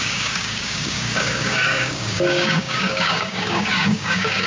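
Oil and masala sizzling in a large biryani pot as sliced tomatoes are tipped in. A perforated metal ladle stirs and scrapes through the pot in a series of short strokes from about halfway through.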